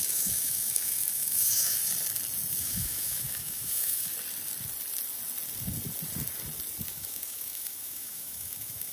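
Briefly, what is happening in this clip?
Salmon fillets sizzling as they fry in butter in a small metal pan, with a few soft knocks as the fish and pan are handled.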